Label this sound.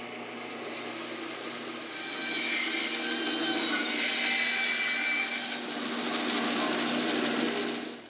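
power tool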